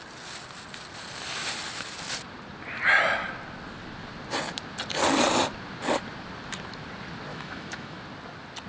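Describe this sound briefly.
Wood fire crackling in a fire pit.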